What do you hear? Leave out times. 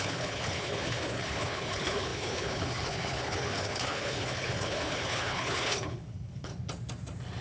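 Battery-powered Yonezawa space train toy running round its clear plastic tube track: the small electric motor and gears whir steadily, with scattered light clicks.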